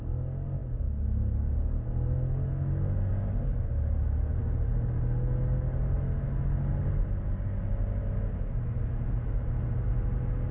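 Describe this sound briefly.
2024 Skoda Fabia's 1.0 TSI three-cylinder turbo engine accelerating hard from a standstill, heard inside the cabin. The engine note climbs through each gear and drops back at each quick shift of the 7-speed DSG gearbox, and road and wind noise grow as the speed passes 160 km/h.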